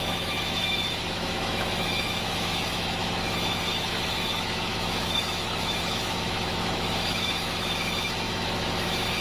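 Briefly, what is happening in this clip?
Sawmill band saw running steadily with a constant, machine-like hum while boards of ylang (kenanga) wood are cut.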